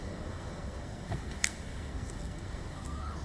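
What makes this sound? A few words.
ambience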